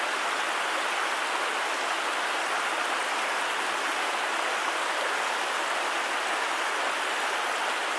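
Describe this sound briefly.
Shallow stream water rushing steadily over rock ledges and small cascades.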